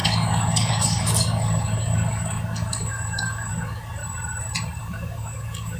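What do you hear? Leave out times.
A person eating noodles from a stainless steel bowl: chewing and slurping, with scattered light clicks of chopsticks and a metal spoon against the bowl, over a low steady hum.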